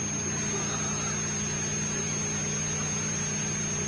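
Steady low electrical hum with a background hiss and a thin, high, constant whine: recording or sound-system background noise, with no distinct sound from the unpacking.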